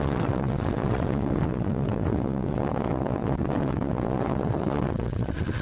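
Wind buffeting the microphone in a steady rumble, over the running of vintage tractor engines passing below.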